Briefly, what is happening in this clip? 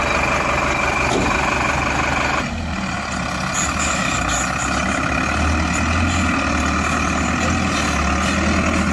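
Diesel engines of a backhoe loader and a tipper truck idling and running, the sound changing abruptly several times.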